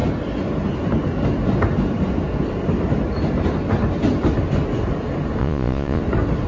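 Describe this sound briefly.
R160A subway car heard from inside while riding.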